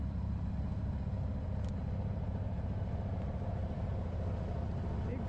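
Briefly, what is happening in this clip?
A wood chipper's engine running steadily, a low, even drone.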